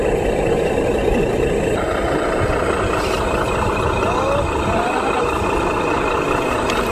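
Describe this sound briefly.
Radio-controlled scale hydraulic excavator working, with its hydraulic pump and motors running steadily.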